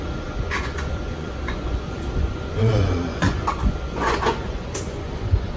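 Plastic toy food being handled in a bin: scattered light clicks and knocks, the sharpest about three and a half seconds in and near the end.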